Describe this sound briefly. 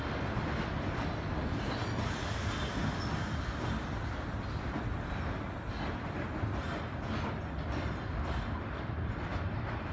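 1930s R1-9 subway cars rolling along the track below, a steady rumble of wheels on rail.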